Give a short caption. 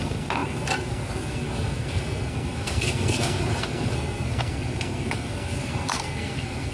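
Street-food stall ambience: a steady low rumble of traffic with scattered clinks and knocks of dishes and utensils.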